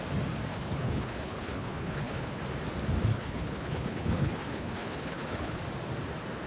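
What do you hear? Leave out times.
Steady rain with thunder rumbling again and again.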